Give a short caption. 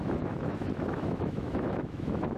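Wind buffeting the microphone in a steady low rumble, with ocean surf underneath; the wind surges briefly a couple of times.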